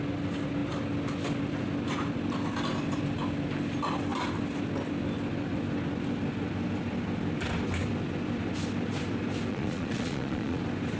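Dental chair's electric hydraulic pump motor running with a steady hum while the chair's lift is tested after its 220 VAC solenoid valve was replaced, with a few short clicks and knocks from the chair's frame.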